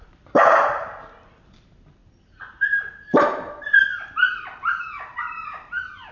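Recorded dog cries played through a laptop speaker: a loud bark about half a second in, a sharp yelp a little past three seconds, then a run of short falling whines about two a second.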